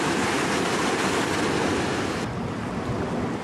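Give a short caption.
Ocean surf breaking and washing up a sandy beach, heard as a steady rushing noise.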